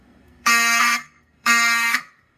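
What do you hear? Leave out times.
A single click from a manual fire alarm pull station.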